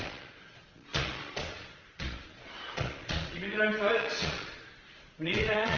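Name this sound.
footsteps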